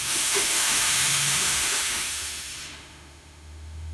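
A long, forceful breath out through the mouth, a steady hiss lasting about three seconds and fading away, exhaled during the leg circle of a Pilates corkscrew.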